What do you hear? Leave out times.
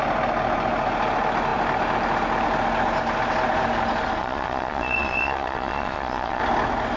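A heavy diesel truck engine running steadily.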